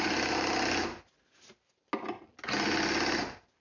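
Reciprocating saw driving a fret crowning file, run in two short bursts of about a second each. These are the final light straight strokes that touch up the peak of a guitar fret's crown.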